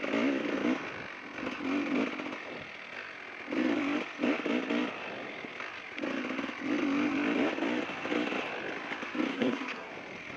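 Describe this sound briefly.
KTM 380 two-stroke dirt bike engine revving in repeated bursts.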